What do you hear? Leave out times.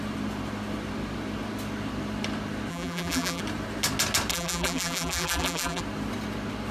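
A metal measuring spoon tapped quickly against the rim of a plastic container in four short runs of taps, knocking minced garlic into melted butter. A steady low hum runs underneath.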